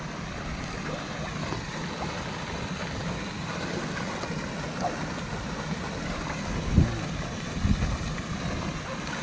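A steady rush of water from a pond fountain's jet falling back onto the surface, with two short, louder low sounds about seven and eight seconds in.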